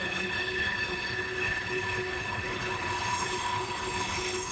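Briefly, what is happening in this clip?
Freight train cars rolling past with their wheels squealing on the tight curve: several high, steady squealing tones that come and go and change pitch over a constant rumble of the wheels on the rails.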